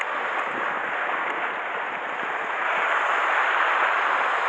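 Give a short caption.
Sea surf washing and breaking against a rocky shore.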